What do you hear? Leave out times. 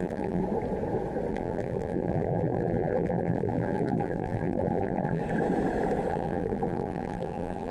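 A scuba diver's regulator breathing, recorded underwater.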